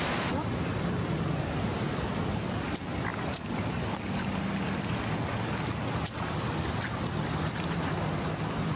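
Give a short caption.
Steady, loud rushing of flowing water from a river and small waterfall.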